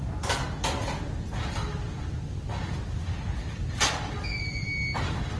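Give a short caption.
Metal door of a cylindrical personnel lift capsule being handled and shut, a series of sharp clanks and knocks over a steady low rumble.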